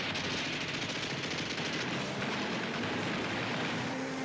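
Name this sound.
machine gun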